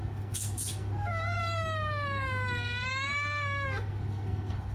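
Siamese kitten giving one long, drawn-out meow that wavers slowly in pitch and drops at the end, after two short breathy puffs of noise.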